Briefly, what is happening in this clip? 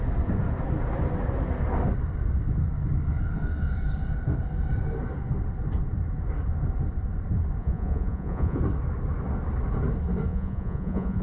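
JR East E231 series electric train running at speed, heard inside its bilevel Green car: a steady rumble of wheels on rail.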